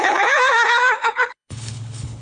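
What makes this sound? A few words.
laughter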